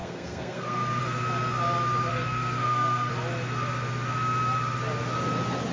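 A machine or vehicle starts running about half a second in: a low steady hum with a high steady tone above it, over background chatter.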